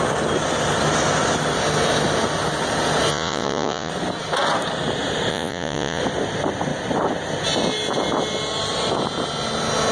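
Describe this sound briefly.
Link-Belt 210LX hydraulic excavator running, its diesel engine and hydraulics working steadily as the machine moves.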